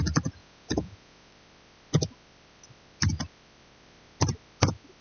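Computer keyboard keys being tapped: about eight faint, separate clicks with pauses between them.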